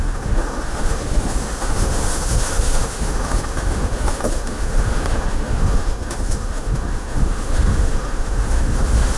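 Electric mountain bike ridden uphill on a forest trail: steady wind rushing over the camera microphone and the rumble of tyres over the ground, with a faint buzzing whine from the motor under power and a few light knocks.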